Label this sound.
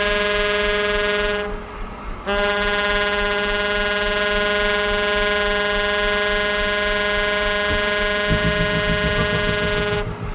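saxophone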